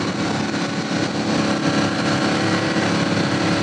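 Motorboat engine running under way, drowned in a loud, steady rush of wind and water noise.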